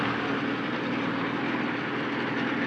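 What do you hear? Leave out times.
Motorboat engine running steadily with water splashing and churning at the hull, with a few brief knocks.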